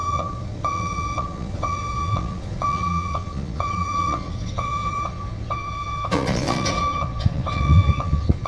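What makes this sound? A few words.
crossing alarm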